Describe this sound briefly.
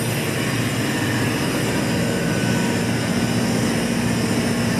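Worthington OF5S-2 natural gas compressor unit running at a steady speed: a loud, even machinery din with a low hum.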